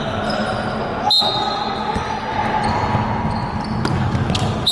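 Ball game on a hard indoor court, echoing in a large hall: a ball thudding on the floor, with a loud sharp knock about a second in and a cluster of knocks near the end.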